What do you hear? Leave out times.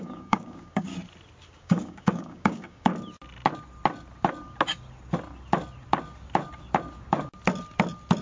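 Cleaver chopping meat on a wooden chopping board.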